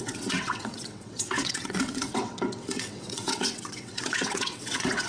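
Wooden spatula stirring beef broth in a stainless steel Instant Pot inner pot, sloshing the liquid and scraping the bottom in irregular strokes to deglaze the browned bits of beef.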